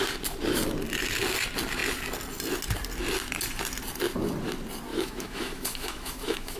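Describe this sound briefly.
Close-miked biting and crunching of chunks of frosty, coloured frozen ice, with repeated crackly crunches and chewing.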